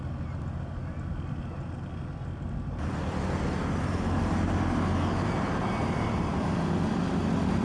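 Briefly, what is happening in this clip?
Diesel engine of a pneumatic-tyred road roller running steadily as it rolls over fresh asphalt.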